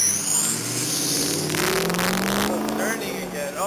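Loud engine-like revving sound that rises in pitch through the middle, with a voice near the end.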